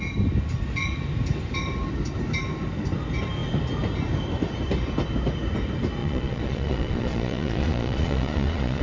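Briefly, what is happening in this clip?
Metra bilevel commuter cars rolling past close by.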